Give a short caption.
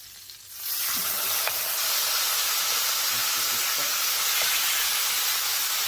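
Raw lamb shoulder chops laid into a hot, oiled frying pan: a faint hiss of the heating oil.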